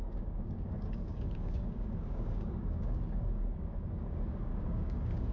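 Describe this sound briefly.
Tyre and road noise inside the cabin of an electric Tesla Model 3 driving at speed on a track: a steady low rumble with no engine note.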